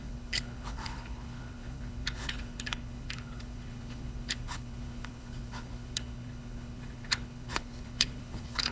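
Light, irregular metal clicks and ticks of a small 1/4 inch open-end wrench being refitted and turned on an Allen wrench in a fitting, over a faint steady low hum.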